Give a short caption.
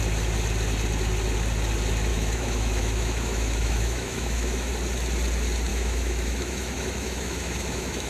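Steady rush of a muddy, fast-flowing stream, with a deep low rumble underneath.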